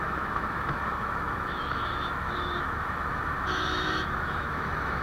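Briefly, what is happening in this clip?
Steady wind and road noise from a motorbike moving through city traffic.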